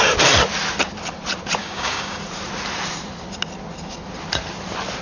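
Knife carving a wooden spoon: one loud shaving cut about half a second in, then quieter scrapes and a few light clicks of the blade on the wood.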